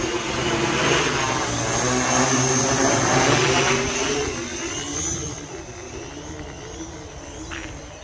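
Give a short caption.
Quadcopter with four 2212 1000KV brushless motors and 10x4.7 propellers flying past.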